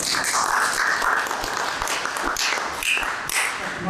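Audience applause, dense at first and thinning to a few separate claps near the end.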